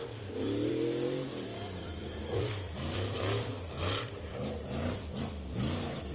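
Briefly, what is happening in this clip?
Rock bouncer buggy's engine revving hard in repeated surges, its pitch rising and falling as the throttle is worked on a rocky hill climb.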